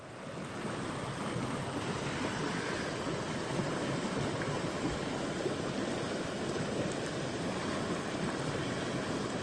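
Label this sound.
running water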